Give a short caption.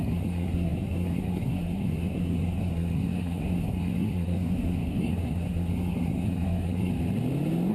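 Formula Offroad car's engine heard from inside the cockpit.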